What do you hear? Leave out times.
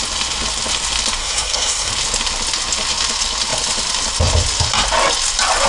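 A pot of rice cake soup boiling hard, a steady bubbling hiss, while a metal spoon stirs it and taps against the pot.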